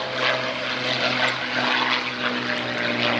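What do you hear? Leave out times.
Hispano Buchon's Rolls-Royce Merlin V12 engine and propeller droning steadily as the fighter flies past.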